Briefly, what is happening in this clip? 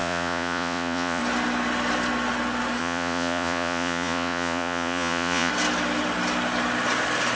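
Compact tractor's engine running steadily as it tows a lawn roller over the turf.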